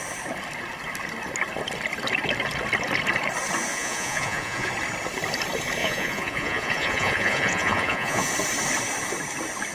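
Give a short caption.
Scuba regulators heard underwater: a steady bubbling and gurgling of exhaled air.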